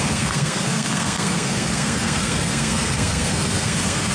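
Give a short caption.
Steady outdoor background hiss, even and unbroken, with a few faint clicks.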